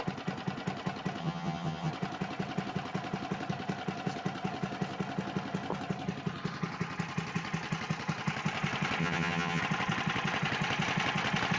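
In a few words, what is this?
small engine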